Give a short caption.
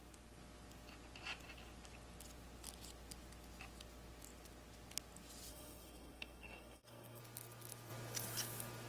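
Paracord rubbing and rustling as it is worked and tucked through a metal split key ring.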